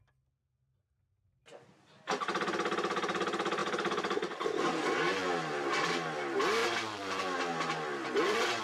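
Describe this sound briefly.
Yamaha two-stroke jet ski engine running steadily.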